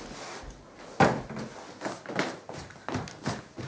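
Footsteps walking briskly indoors: about seven separate, uneven thuds starting about a second in.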